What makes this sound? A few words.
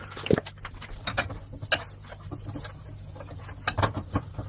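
spice jars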